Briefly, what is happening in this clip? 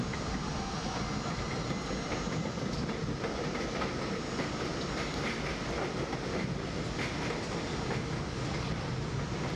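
New York City Subway J train running along elevated steel track, heard from inside the front car: a steady rumble of wheels on rails with the clickety-clack of rail joints and small scattered clicks.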